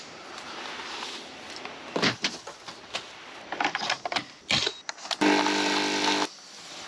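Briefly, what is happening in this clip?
Nescafé Dolce Gusto capsule coffee machine: a few sharp clicks and knocks as it is handled.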